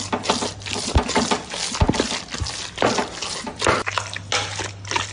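Wooden spoon churning thick, grainy malai (clotted cream) in a metal pot, with scraping and irregular knocks of the spoon against the pot, sharpest near the middle. It is cream being churned into butter by hand, already gone granular.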